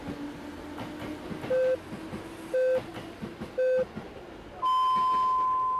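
Japanese time signal over a passing train: three short beeps about a second apart, then a long, higher tone that slowly fades. Under it the train runs with a steady rumble and a slowly rising whine.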